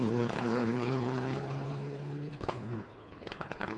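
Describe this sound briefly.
Rally cars at full race pace on a tarmac stage, one after another. Their engines rev high and drop again and again through gear changes and braking.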